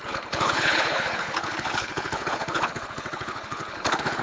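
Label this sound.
small engine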